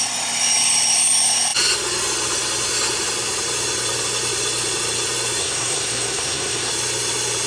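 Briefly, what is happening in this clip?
ShopMaster benchtop bandsaw running in two separate stretches with a silent gap between: a steady motor hum first.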